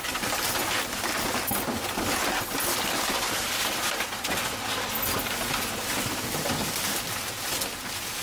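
Party balloons rustling and crinkling against each other and the car as they are pushed inside, an irregular crackle that is loudest about two seconds in.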